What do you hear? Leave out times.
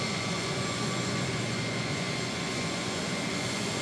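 Pratt & Whitney TF33 turbofans of a Boeing VC-137C (military 707) running as the jet taxis.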